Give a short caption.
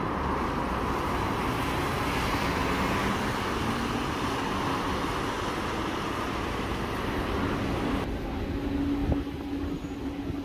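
Solaris Trollino 18 articulated trolleybus with Škoda electric drive running in street traffic, a steady electric hum over road noise, with a few sharp clicks.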